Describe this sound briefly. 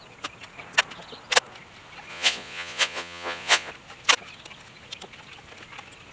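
Masking tape being pulled off the roll and torn into short pieces, a string of sharp, irregular crackles and snaps.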